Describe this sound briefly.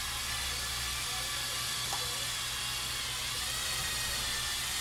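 Electric motors and plastic gears of a motorized Lego Technic truck whining as it drives, the pitch wavering with speed.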